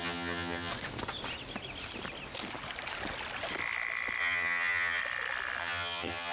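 Frogs croaking in a swampy sound-designed ambience, with a steady hissing tone that swells in about halfway through and fades out a couple of seconds later.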